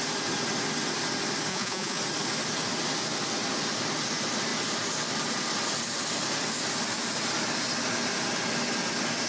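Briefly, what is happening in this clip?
Oxy-fuel cutting torch running steadily as it cuts through steel plate: a continuous, even hiss.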